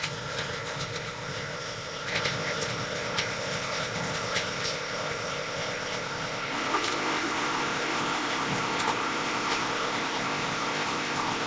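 Light metallic clicks and clatter of hand tools working the bolts on a welder's internal panel. About seven seconds in, a steady machine hum starts, rising briefly in pitch, then holding one even tone.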